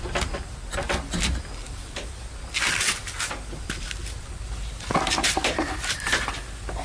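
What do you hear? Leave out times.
Irregular knocks, clinks and scrapes of hand masonry work: bricks, tools and wet mortar being handled and set down.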